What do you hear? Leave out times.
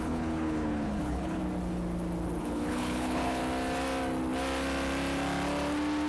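Spec Corvette's V8 engine at racing speed, heard from the car's own onboard camera. It climbs in pitch under acceleration and drops suddenly at gear changes several times, falling away as the car slows for corners.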